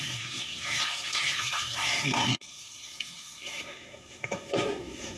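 Tap water running into a steel kitchen sink with some clatter of a pot, stopping abruptly about two seconds in. Then quiet room tone, with a single sharp knock near the end.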